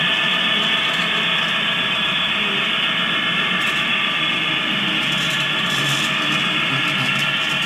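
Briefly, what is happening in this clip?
HO scale model freight train running past on its track: a steady whir of the locomotives' motors and the rumble of many wheels on rail, slowly getting quieter.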